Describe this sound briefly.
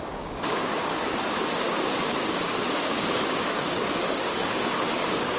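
Mountain stream running high and fast over rocks.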